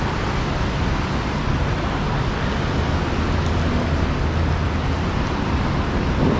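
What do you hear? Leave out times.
Steady low rumble of city street noise.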